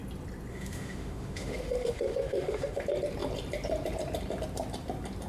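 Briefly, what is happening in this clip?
Cola poured from a 1.5-litre plastic Pepsi bottle into a glass mason-jar mug: glugging that rises in pitch as the jar fills.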